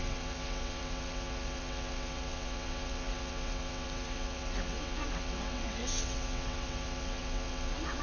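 Steady electrical mains hum, a stack of even buzzing tones, with faint voices in the background now and then.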